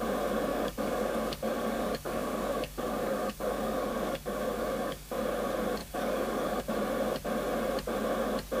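Receiver hiss and static from a 1981 Barracuda GT868 UK FM CB radio's loudspeaker, on receive with no station heard, as its channel selector is turned step by step. Each channel change briefly mutes the hiss with a click, about every two-thirds of a second.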